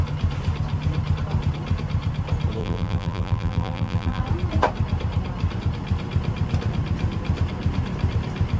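Honda Supra X 125's single-cylinder four-stroke engine idling steadily with an even pulse, while its carburetor floods. One sharp click about four and a half seconds in.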